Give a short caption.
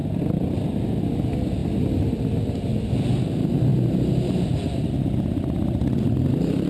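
Mini motocross bike engine heard from on board, its pitch rising and falling again and again as the throttle is opened and closed through the corners and jumps.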